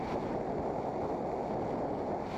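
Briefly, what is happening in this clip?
Loud, steady wind rush on the microphone of a GoPro riding on a moving Honda CBR600RR sport bike, mixed with the motorcycle's running noise.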